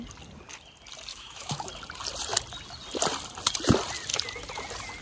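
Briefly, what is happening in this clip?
Light, irregular splashing and trickling of water at the surface from a hooked carp being played in close to the bank on a fly rod.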